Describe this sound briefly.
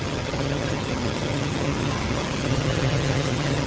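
Combine harvester running under load while harvesting corn, heard from inside the cab: a steady low engine and machinery drone with a faint steady whine above it.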